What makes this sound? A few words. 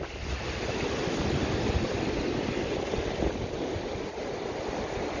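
ocean surf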